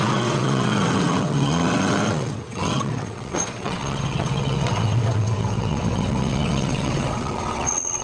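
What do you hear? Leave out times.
Engines of custom 4x4 trial vehicles revving up and down again and again as they climb rocky and steep terrain, with a few abrupt breaks in the sound.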